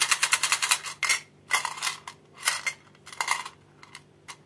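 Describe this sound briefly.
Small hard sugar-free mints from a Scandic tin clicking and rattling. A quick run of light taps comes first.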